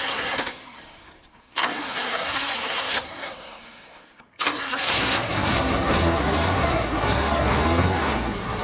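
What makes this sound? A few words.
truck engine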